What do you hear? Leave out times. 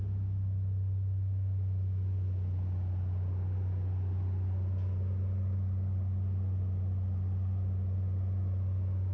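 Nissan VG30 3.0-litre V6 idling steadily on its first start with newly fitted LS2 440cc top-feed injectors, the idle not yet tuned.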